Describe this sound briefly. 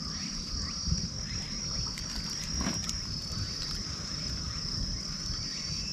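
Insects buzzing in one steady high-pitched drone.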